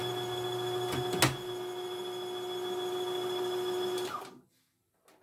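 CNY E900 embroidery machine's motor running steadily while winding a bobbin, with a short click about a second in. The motor winds down and stops about four seconds in, and a single sharp click follows near the end.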